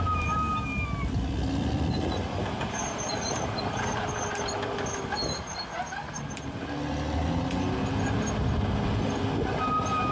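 CAT D6R crawler dozer's diesel engine running under load as the machine tracks across the dirt cut. The engine eases off about halfway, then picks up again, and a high whining tone comes and goes near the start and near the end.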